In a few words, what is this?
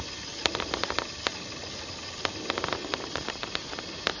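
handling noise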